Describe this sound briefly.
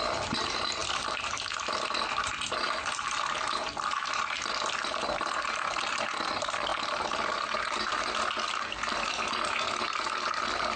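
A duck dabbling its bill in a bowl of water and grain, making a fast, continuous wet slurping and splashing.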